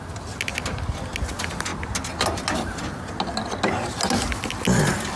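Scattered light clicks and taps over a low rumble from a person moving and handling the camera among wooden nest boxes, with one sharp click a little after four seconds in.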